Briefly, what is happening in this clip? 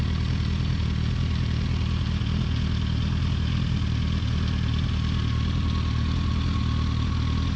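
Yamaha Raptor quad's swapped-in Yamaha R1 inline-four motorcycle engine idling steadily.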